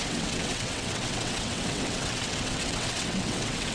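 Rain falling steadily during a thunderstorm: an even, unbroken hiss with no single loud crack.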